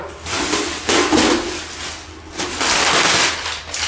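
Plastic wrapping crinkling and a cardboard box being handled: a sharp knock at the start, a louder one just over a second in, and a longer stretch of rustling about three seconds in.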